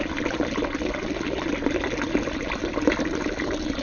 rudolstadt, castle ascent, fountain
At another historical street fountain, that in former times may provided drinking water for passengers. The sound of the floating water.
soundmap d - topographic field recordings and social ambiences
Rudolstadt, Germany, 6 October 2011, ~16:00